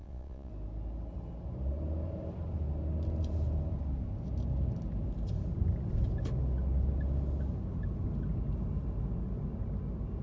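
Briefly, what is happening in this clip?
Car driving in city traffic heard from inside the cabin.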